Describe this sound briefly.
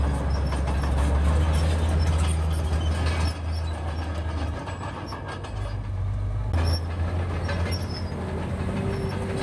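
Heavy diesel engines of earthmoving machinery running, their low note shifting several times as the load changes.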